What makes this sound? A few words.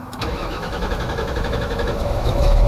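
vehicle engine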